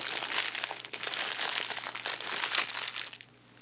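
Paper burger wrapper crinkling and rustling close to the microphone as the burger inside is handled. The rustling stops about three seconds in.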